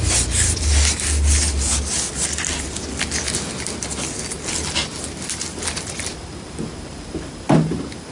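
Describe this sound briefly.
Drill press spinning a wire wheel brush.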